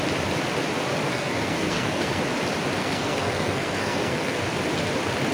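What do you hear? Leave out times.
Steady rushing noise of the flooded Beas River, a fast muddy torrent, mixed with heavy rain.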